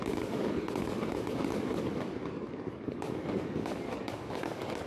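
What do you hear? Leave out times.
Fireworks display: a dense, continuous barrage of bangs, pops and crackles from many comets and low bursts fired in quick succession, over a steady low rumble.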